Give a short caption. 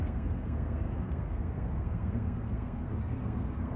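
Steady low outdoor rumble, with a few faint light clicks as food is scraped from a ration pouch into a metal pan.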